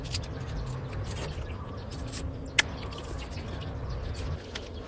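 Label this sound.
birds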